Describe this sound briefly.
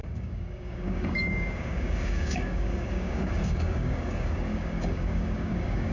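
A kitchen knife cutting bell peppers on a wooden cutting board: irregular, sharp knocks as the blade meets the board, about a dozen, over a low steady hum.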